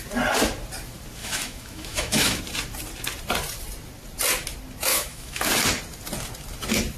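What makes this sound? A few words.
trowel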